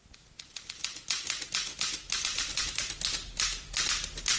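Typewriter keys striking in an irregular run of sharp clacks, about five a second. They start faint and get louder.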